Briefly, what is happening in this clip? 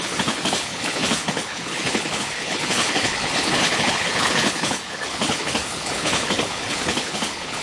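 Long freight train of container wagons passing at speed over jointed rail, its wheels beating a rapid, steady clickety-clack at the rail joints.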